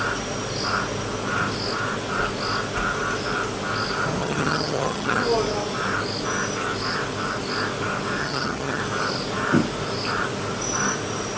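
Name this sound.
insects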